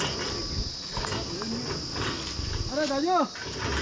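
Insects buzzing steadily at a high pitch, over rustling and knocking as someone makes their way down through forest undergrowth. A short raised voice is heard about three seconds in.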